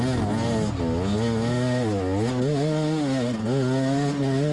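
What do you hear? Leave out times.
Two-stroke KTM 250 EXC dirt bike engine revving hard under load, its pitch rising and falling with the throttle.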